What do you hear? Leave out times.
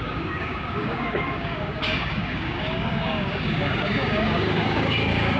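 Outdoor murmur of indistinct voices.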